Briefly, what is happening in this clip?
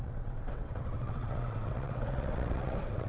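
Kawasaki Versys 650 parallel-twin engine running steadily at low speed in traffic, with road and wind noise on the bike-mounted microphone.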